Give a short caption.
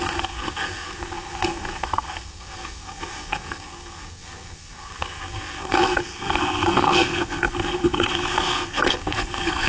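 Steady wind rushing over an action camera's microphone in flight, with many scattered clicks and knocks from the handheld camera and its mount being moved.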